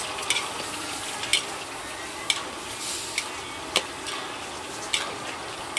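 Stir-frying in a large metal wok: a metal spatula and ladle scrape and clank against the pan about eight times at irregular intervals, the loudest clank about four seconds in, over a steady sizzle.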